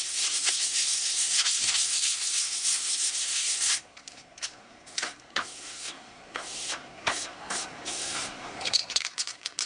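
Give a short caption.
Aerosol spray paint hissing and abrasive rubbing on a bare steel stove register plate as it is prepared and painted black.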